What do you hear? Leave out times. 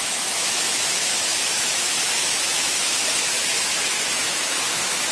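Waterfall cascading down a rock face: a steady, dense rush of falling water.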